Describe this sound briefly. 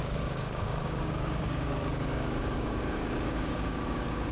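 A steady engine hum with several tones held together.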